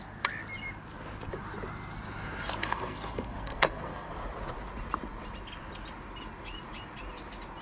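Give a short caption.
Small birds chirping over the open-air background.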